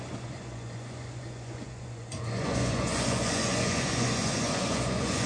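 Hose-fed steam iron hissing steadily as steam is let out, starting abruptly about two seconds in, over a low steady hum.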